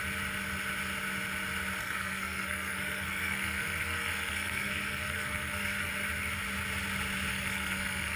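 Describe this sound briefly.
Ski-Doo touring snowmobile's engine running at a steady cruising speed, with track and wind noise.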